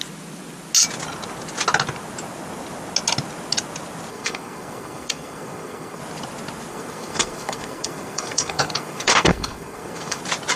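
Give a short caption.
Metal-shop handling noises: scattered clicks and knocks as brass bushings are handled and pressed into a spring eye with a C-clamp.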